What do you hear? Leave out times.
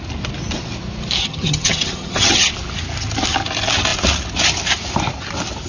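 A young owl shuffling and rustling while being fed: irregular scraping and rustling with sharp clicks.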